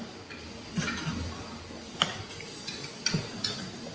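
Four faint, sharp clicks spaced unevenly about a second apart over quiet room tone.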